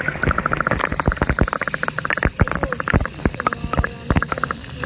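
Underwater sound picked up by a camera held below the surface of shallow sea water. Air bubbles gurgle and pop in a fast, irregular run of short clicks, some with a brief pitched ring, after one sharp knock as it goes under.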